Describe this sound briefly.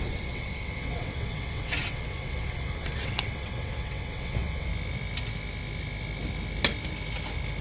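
Utensils clinking and scraping against steel cooking pots as rice and potato masala are spooned in layers for biryani.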